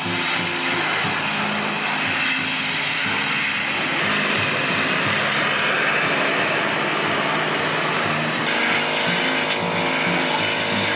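Pressure washer running steadily, its water jet hissing as it sprays cast iron bench ends.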